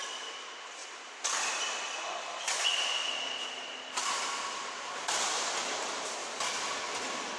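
Badminton rackets striking a shuttlecock in a rally, about seven sharp hits roughly one every second and a half, each echoing in the hall.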